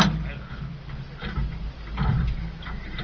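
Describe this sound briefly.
Wind buffeting the microphone in an uneven low rumble, with a few sharp knocks and clicks against the airframe.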